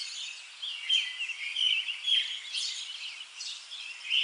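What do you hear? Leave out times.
Small birds chirping and singing, a dense, continuous run of short high calls.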